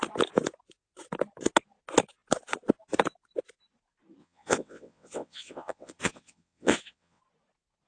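Irregular sharp knocks, taps and rubbing from hands and a phone being handled close to its microphone. The sounds stop about seven seconds in.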